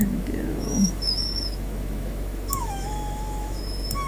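A dog whining for attention. There is a short, very high, thin whine about a second in, then a longer whine that dips in pitch and holds steady for about a second.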